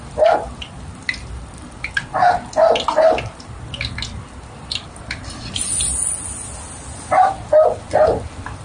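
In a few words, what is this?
dog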